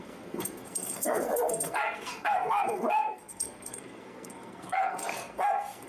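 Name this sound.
dog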